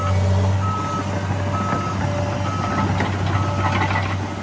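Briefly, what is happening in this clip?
John Deere 750J-II crawler dozer's diesel engine running with a strong, steady low drone while it works the cleared ground.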